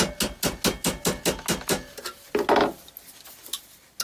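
Small hammer tapping rapidly on a fork tine held in pliers at a vise, about five light metal taps a second, hammering the tine down so it bends without breaking. The tapping stops about two seconds in, followed by a single heavier knock with a short ring.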